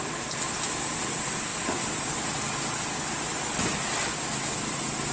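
An engine running steadily at an even speed, with a faint high whine over it, and a few sharp knocks about three and a half seconds in.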